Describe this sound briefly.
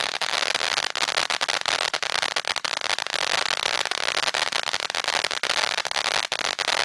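Red Rhino 'Twilight Fright' ground fountain firework.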